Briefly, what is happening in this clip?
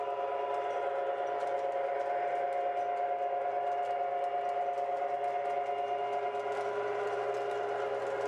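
O gauge three-rail model train running: a steady mechanical whine from its motor and gearing, with light clicking of the wheels over the track.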